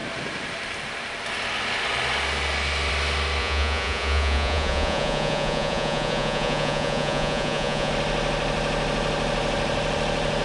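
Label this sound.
diesel engine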